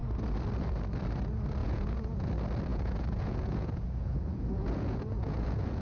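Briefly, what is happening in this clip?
Wind buffeting an exterior camera's microphone on a Class 10 off-road race car running fast over a desert dirt trail, a steady rush of noise with the car's engine and the dirt under the tyres blended faintly beneath it.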